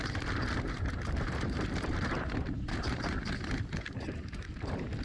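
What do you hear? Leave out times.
Mountain bike riding fast down a dirt trail: the tyres rolling over rough ground and the bike rattling over bumps with many small knocks, under a steady rushing noise.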